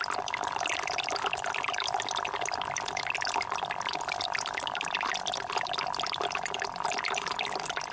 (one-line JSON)
{"title": "Source-Seine, France - Seine spring", "date": "2017-07-29 15:45:00", "description": "The Seine river is 777,6 km long. This is here the sound of the countless streamlets which nourish the river. Here the water gushes from a so small hole that it makes sounds like fittings encountering serious problems !", "latitude": "47.50", "longitude": "4.71", "altitude": "429", "timezone": "Europe/Paris"}